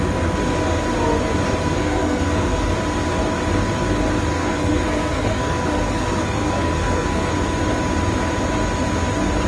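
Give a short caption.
Plastic blown film extrusion line running steadily: a constant whirring drone from its motors and blower, with several steady whining tones over it.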